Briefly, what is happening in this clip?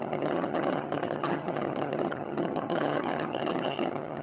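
A fireworks display: a continuous dense crackling, with many sharp bangs from shells and crackling fountains going off one over another.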